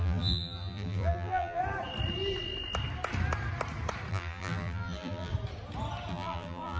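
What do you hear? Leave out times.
A basketball dribbled on a hardwood gym floor, with repeated low thuds over the indistinct chatter of spectators in a large echoing gym.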